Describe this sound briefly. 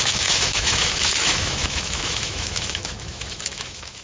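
Vine leaves and Refosco grape bunches rustling and crackling as they are picked by hand.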